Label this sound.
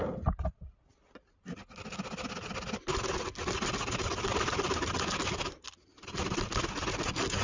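lathe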